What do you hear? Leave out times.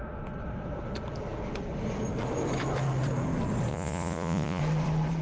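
A motor vehicle passing by.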